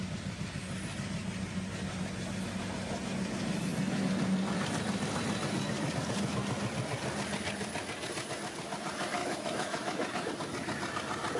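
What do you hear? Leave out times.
Twin WDM3D ALCO diesel locomotives, 16-cylinder ALCO engines, chugging hard under load as they pull away from a station with an express train.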